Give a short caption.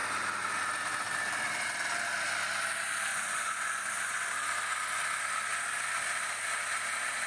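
A handheld electric woodworking power tool cutting along a timber beam, loud. It starts as a steady whine with hiss.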